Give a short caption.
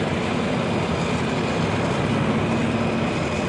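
Engines of several antique farm tractors running as the tractors drive past in a line.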